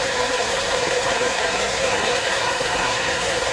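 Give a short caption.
A DC motor coupled to a dynamometer, running steadily under load at about 1,300 rpm. It makes an even whirring hum: a constant mid-pitched tone over a fan-like hiss.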